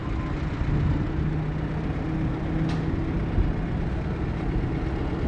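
A heavy engine runs steadily with a low rumble. A short falling whine comes right at the start.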